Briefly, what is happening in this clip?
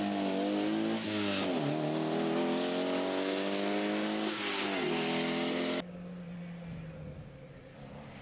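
Opel rally cars at speed on a rally stage, their engines revving hard, the pitch climbing and dropping again and again through gear changes and lifts for corners.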